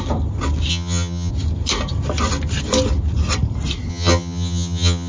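Ball-socket end of a shifter cable being screwed by hand along its threaded rod: a run of small clicks and rubbing, with two sharper clicks about one and a half and two and a half seconds in, over a low steady hum.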